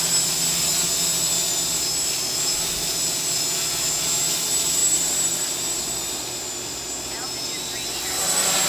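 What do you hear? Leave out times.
X525 quadcopter's electric motors and carbon fibre propellers running steadily in flight, a buzzing drone with a high whine.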